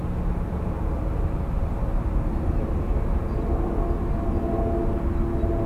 Up on the hill, noisy of all the traffic coming from the city below, planes also.
PCM-M10, SP-TFB-2, binaural.